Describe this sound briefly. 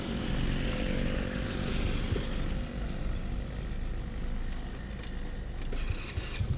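Motorcycle engine running while being ridden.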